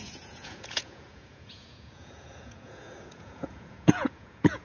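A person coughing twice, short and sharp, about half a second apart near the end. Before that there is a brief hiss at the start and a click about a second in.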